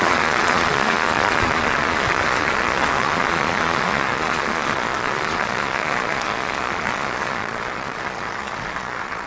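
An audience applauding steadily, the clapping slowly dying down toward the end.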